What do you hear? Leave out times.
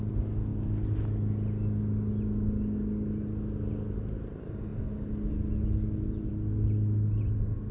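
A steady low mechanical hum, like an engine or motor running, holding one pitch throughout, with a few faint clicks and rustles.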